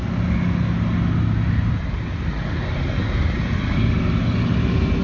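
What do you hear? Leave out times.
Single-engine propeller plane's engine running steadily on its landing approach, with wind rumbling on the microphone.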